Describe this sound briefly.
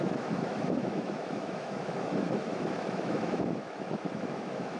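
Steady rushing, air-like noise with irregular rustling over it.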